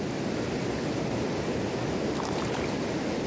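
Steady rush of flowing river water close to the microphone, with a few faint clicks about two and a half seconds in.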